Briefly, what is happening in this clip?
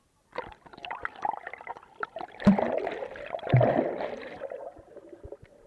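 Pool water sloshing and bubbling heard underwater through a camera's waterproof housing.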